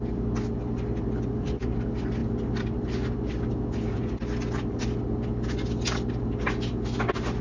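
Soft rustles and light taps of washed romaine lettuce leaves being handled and laid down one by one on a cloth tea towel, over a steady low hum.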